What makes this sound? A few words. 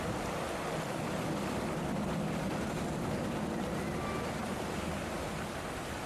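wind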